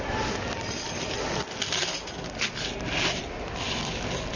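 Small aluminium jalousie fittings clinking against one another in several separate clinks as they are handled and bagged, with a clear plastic bag crinkling.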